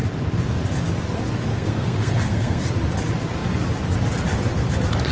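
Pen writing on paper: faint scratching strokes, busier near the end, over a steady low hum.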